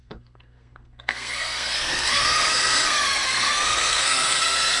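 Ridgid drill spinning a paddle mixer through a cup of epoxy resin, mixing in aluminum pigment. It starts suddenly about a second in, its whine rising as it comes up to speed, dipping briefly in pitch midway, then running steadily.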